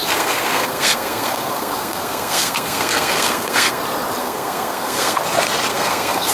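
Long-handled hoe scraping through loose soil in short, irregular strokes as earth is pulled up against a row of cut-back garlic chives.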